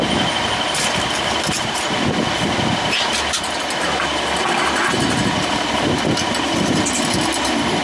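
Steady mechanical running noise of workshop machinery, with a few sharp metal clicks from a steel rod being worked into a cast-iron sewing machine head.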